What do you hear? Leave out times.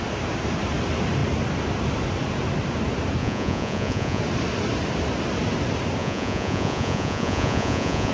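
Steady rush of ocean waves breaking, mixed with wind noise on the microphone.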